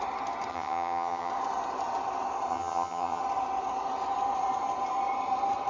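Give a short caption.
G-scale garden-railway model electric locomotive running along the track with its coaches: a steady motor and gear whine over the rumble of wheels on the rails, growing louder as it approaches.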